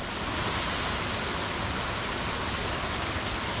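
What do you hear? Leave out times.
Rushing water of a mountain stream and waterfall, a steady hiss that shifts in level and tone a few times.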